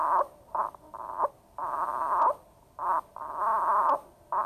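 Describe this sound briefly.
Expiratory grunting from a patient in respiratory distress.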